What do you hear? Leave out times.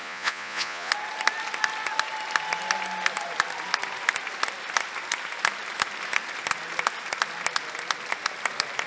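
Large theatre audience applauding steadily, with loud, quick claps from someone close by standing out over the crowd's clapping.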